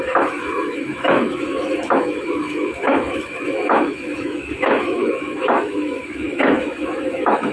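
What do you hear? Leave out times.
Large lathe running slowly with a big faceplate, boring through plates bolted to it.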